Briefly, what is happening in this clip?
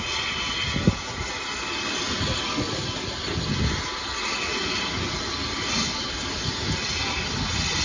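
Steam locomotives moving slowly at low speed.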